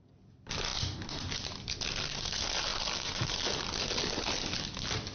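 A foil Prizm soccer trading-card pack crinkling and tearing as it is ripped open by hand, a dense crackle that starts about half a second in.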